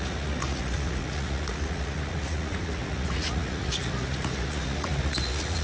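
Basketball bouncing on an outdoor hard court, about eight sharp, irregularly spaced bounces, over a steady low background rumble.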